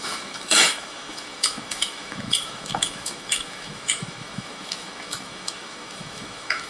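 Close-up eating sounds: chewing and lip smacks over boiled pork and rice, with scattered small clicks of a spoon against a plate. One louder click comes about half a second in.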